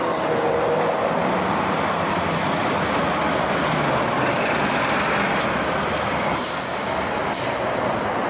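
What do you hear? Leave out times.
Street traffic noise dominated by TTC transit vehicles: a TTC Orion VII diesel city bus runs and pulls through a turn.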